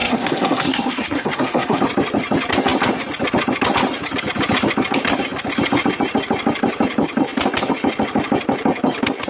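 Kubota RT140 single-cylinder diesel engine running steadily, an even, fast chug of about five beats a second.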